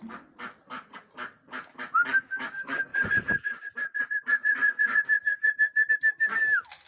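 A person whistling one steady high note held for about four seconds, over a quick run of clicks about five a second, with a dull thump about three seconds in.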